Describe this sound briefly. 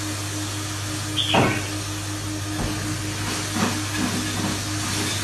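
Steady hiss with a low hum under it, from a running aquarium with bubbling water. A few brief sharper sounds break in.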